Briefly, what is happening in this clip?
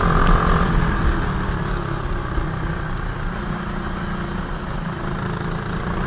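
Racing kart engine heard onboard.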